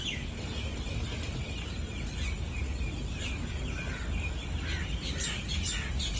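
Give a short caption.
Small birds chirping on and off over a steady low background noise.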